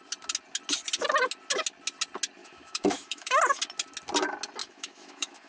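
Rubber handgrip being worked on a motorcycle handlebar by hand: a run of sharp small clicks and taps, with a few short squeaks that bend in pitch, the clearest near the middle.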